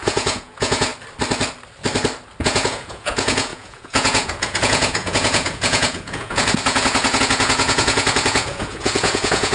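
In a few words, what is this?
paintball gun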